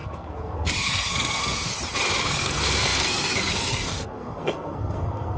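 Cordless impact wrench running on a truck's lug nuts, taking them off the wheel: a loud, dense rattle that starts about half a second in and cuts off a little over three and a half seconds in. A few faint clicks come before it.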